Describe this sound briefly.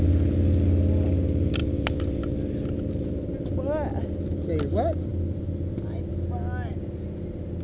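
Motorcycle engine running steadily, its low hum fading gradually, with a few sharp clicks and brief faint voices.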